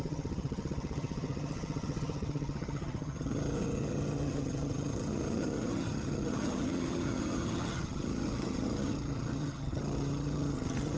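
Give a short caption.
Enduro dirt bike engine riding a rough forest trail, its revs rising and falling over and over as the throttle is worked.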